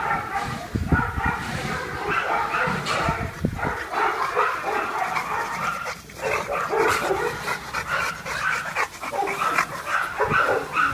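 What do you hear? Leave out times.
Boxer dogs barking and yipping, a rapid, unbroken string of short barks.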